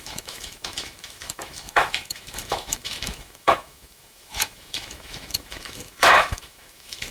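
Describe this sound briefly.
Wooden pestle (tapoli) mashing ripe plantain in an earthenware grinding bowl (asanka).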